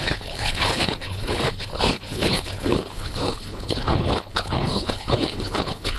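Close-up crunching and chewing of a mouthful of packed shaved ice, with many small crisp crunches close together.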